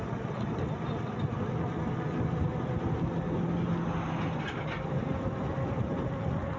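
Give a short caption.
Motorcycle engine running at cruising speed under steady wind and road noise, heard from the rider's seat, with a faint whine that drifts slowly up and down in pitch.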